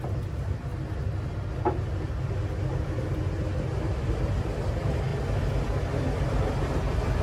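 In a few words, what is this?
motor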